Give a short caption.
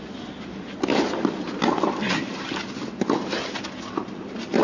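Tennis rally on a clay court.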